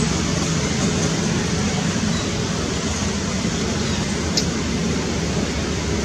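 Steady outdoor background noise, a low rumble with a hiss over it, with a few short high clicks just after the start and one about four and a half seconds in.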